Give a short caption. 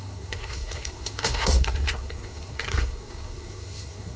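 Computer keyboard keystrokes: a few scattered clacks.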